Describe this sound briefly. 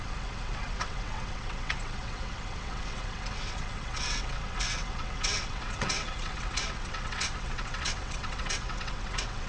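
Tow truck's engine running steadily with a low rumble.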